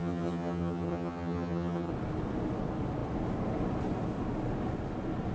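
Steady road and engine noise of a vehicle driving along a highway, heard from inside the cabin.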